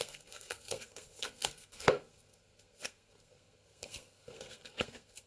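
Tarot cards being shuffled and handled: irregular light snaps and taps, with one sharper snap about two seconds in and a quieter stretch after it.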